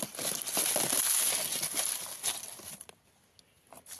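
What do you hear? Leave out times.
Dry, brittle skin of a dried luffa gourd being cracked and peeled away by hand from the fibrous sponge: irregular crackling and tearing.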